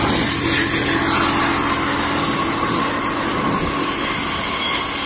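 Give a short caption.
Israel Railways red double-deck passenger train going past on the tracks.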